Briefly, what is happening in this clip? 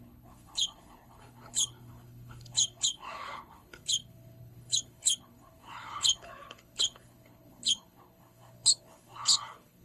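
Baby bird in its nest peeping.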